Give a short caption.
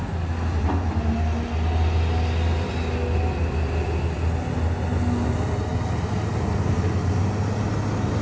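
Caterpillar hydraulic excavator's diesel engine running as it digs: a steady low drone that swells and eases a little, with faint whining tones over it.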